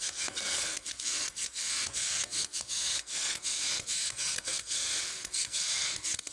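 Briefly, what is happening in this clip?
Firework fountain spraying sparks, hissing steadily and crackling with a rapid, irregular string of sharp pops.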